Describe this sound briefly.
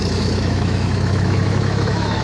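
Truck air horns sounding in a series of long blasts as heavy decorated tractor units, among them a Scania, drive past one after another.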